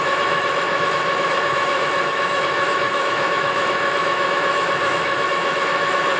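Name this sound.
lathe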